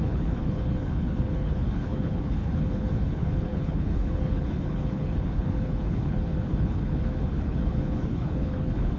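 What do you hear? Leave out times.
Widebody airliner cabin noise in flight: a steady low rumble of engines and rushing air, with a faint steady hum above it.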